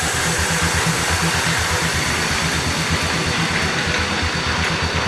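Small motor of a cardboard model locomotive running steadily as it pulls two wagons along a cardboard track, with a fast, even low rattle.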